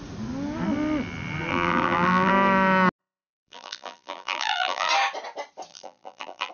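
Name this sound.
farm animals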